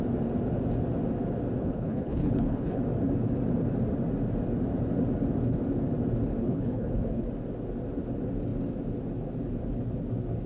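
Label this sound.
car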